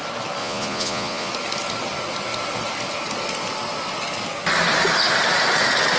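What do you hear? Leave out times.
G scale model train running on garden-railway track, with a steady motor and gear whine over the light clicking of wheels on rail joints.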